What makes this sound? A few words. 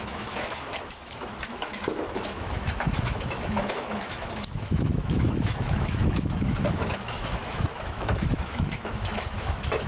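rain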